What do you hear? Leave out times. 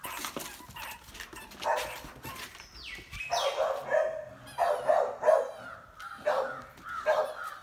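Doberman Pinscher barking over and over in short clusters while it goes after a rat.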